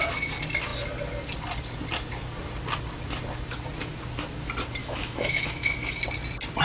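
Close-miked eating sounds: chewing with scattered light clicks of chopsticks and dishes, and a short breathy sound near the end.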